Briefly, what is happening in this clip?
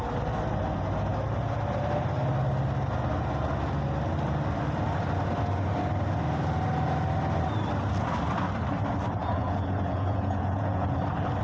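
Inside a moving city bus: the engine hums steadily under an even wash of road and tyre noise as the bus drives along, with a few brief clicks or rattles.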